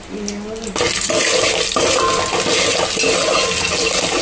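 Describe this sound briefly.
Peanuts, chana dal and curry leaves sizzling in hot oil in an aluminium pot, while a spoon stirs them and clinks and scrapes against the metal.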